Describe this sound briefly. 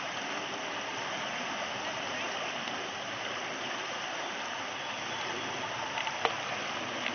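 A shallow, low-running stream rushing steadily over a rocky riffle.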